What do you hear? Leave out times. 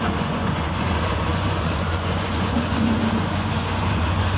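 Diesel engines of a single-drum vibratory roller and a crawler bulldozer running as they work loose soil. The sound is a steady low drone with a rough mechanical rattle over it.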